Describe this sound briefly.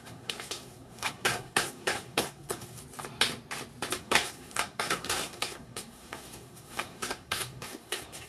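Deck of tarot cards being shuffled by hand.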